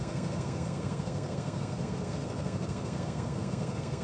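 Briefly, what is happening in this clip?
Engines of a concrete mixer and a builder's hoist running steadily on site, mixing and lifting concrete for a roof slab pour.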